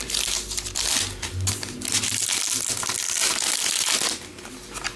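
Clear plastic bag and foil trading-card pack wrapper crinkling in the hands as a cased card is unwrapped, in several rustling bursts that die down near the end.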